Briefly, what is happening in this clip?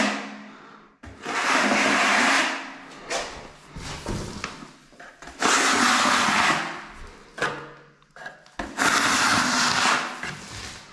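Finishing plaster being worked over a wall in long scraping strokes.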